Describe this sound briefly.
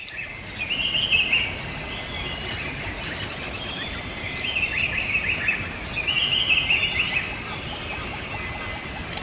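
Small birds chirping.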